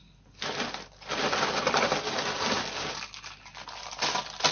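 Plastic packaging crinkling as it is handled, starting about half a second in, with a few sharper crinkles near the end.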